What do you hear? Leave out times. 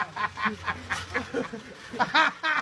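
A person laughing hard in a long string of short, pitched bursts.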